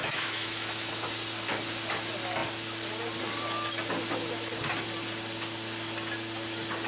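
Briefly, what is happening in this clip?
Crowd murmuring with scattered clicks and knocks, over a steady low hum and a faint hiss.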